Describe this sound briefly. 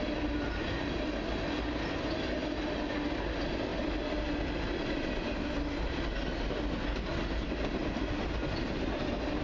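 Freight train cars rolling past at steady speed, a mix of tank cars and covered hoppers: a continuous, even rumble of steel wheels on the rails that does not let up.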